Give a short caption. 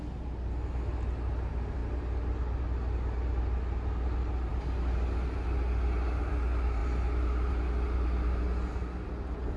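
Steady machinery hum aboard the ferry Queen of Oak Bay while it lies at its berth.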